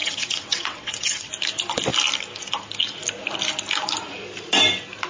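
Spatula stirring and scraping in a pan of thick mango mixture while a cornflour-and-milk slurry is poured in, making irregular small clicks and scrapes. There is a sharp knock about two seconds in and a louder knock near the end.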